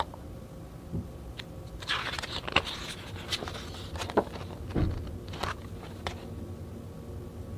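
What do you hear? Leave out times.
Thick, heavy pages of a large photobook being turned by hand, one after another.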